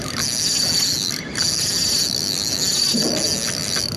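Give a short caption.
Spinning reel being cranked as a hooked fish is fought on a rod, its rotor whirring.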